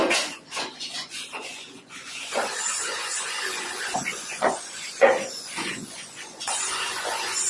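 Hand tools scraping and rubbing across a damp sand-cement mortar bed being levelled for floor tiles, with a few short taps in the first two seconds and a steadier hissing scrape from about halfway on.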